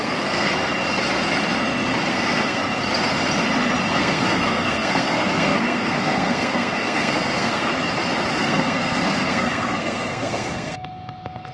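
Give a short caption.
A level-crossing warning alarm sounds its alternating two-tone signal, and a diesel-electric locomotive's horn blows two short blasts.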